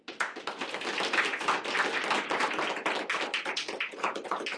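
Audience applauding: many hands clapping in a dense patter that starts abruptly and begins to thin out near the end.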